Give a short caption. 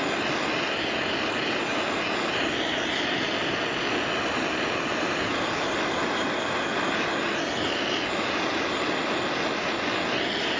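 Handheld jeweller's soldering torch burning with a steady flame hiss, heating a silver ring on a charcoal block to flow hard solder paste and join the bezel.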